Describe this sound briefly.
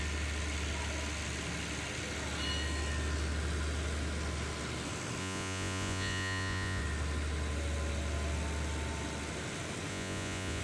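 Diesel passenger train standing at a station platform with its engines idling: a steady low hum.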